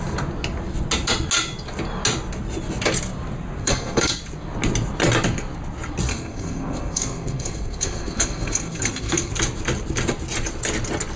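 Irregular small metal clicks and taps of bolts and washers being handled and fitted into the splice of a galvanized steel roof-rack side rail, with a few louder clinks in the first half.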